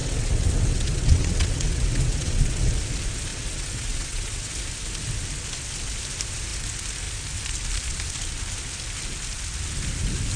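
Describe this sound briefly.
Heavy thunderstorm rain falling steadily.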